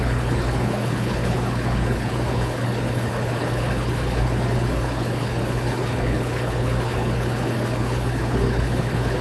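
Steady low hum over a constant even background noise, with no clear events.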